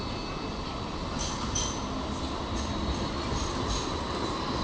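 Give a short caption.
Sydney light rail tram, an Alstom Citadis X05, running along its street track with a steady low rumble and a faint high whine.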